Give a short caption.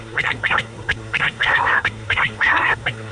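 Quail (batair) calling.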